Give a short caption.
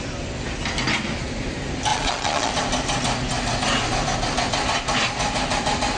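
Heavy diesel trucks and earth-moving machinery running steadily.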